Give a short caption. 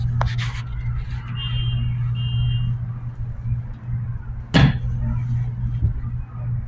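Work sounds at a wooden wire soap cutter: a few light clicks and a short scrape.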